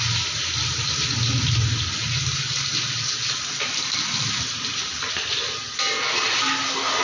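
Sliced onions sizzling steadily as they fry in ghee in a steel pot, just starting to colour. About six seconds in comes a single sharp knock as the ladle strikes the pot.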